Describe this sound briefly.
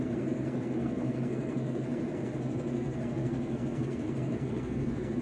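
Pot of lugaw (rice porridge) at a rolling boil on a gas stove.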